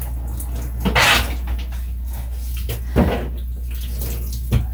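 Water splashing in a bathtub while a small dog is bathed: a few short splashes, the loudest about a second in, over a low steady hum.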